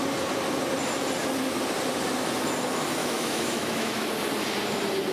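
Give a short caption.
Moscow Metro train running in an underground station.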